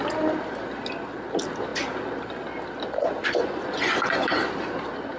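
Broth dripping and sloshing faintly as a ladle is moved through a large pot of meat stew, with a few light knocks and clicks, most of them about three and a half to four and a half seconds in.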